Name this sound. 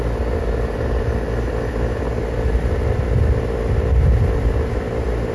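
machine hum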